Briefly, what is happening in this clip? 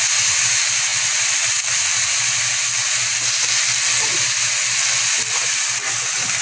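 Green beans sizzling in hot oil in a metal wok, a steady frying hiss.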